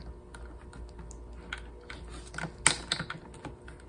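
Small clicks and scrapes of hard plastic as a stubborn snap-fit tab on a Shark Duo vacuum head's housing is pried at, with a sharper run of clicks about three seconds in.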